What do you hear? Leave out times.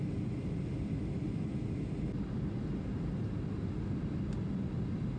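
Steady low roar of a jet airliner's engines and rushing air, heard from inside the passenger cabin.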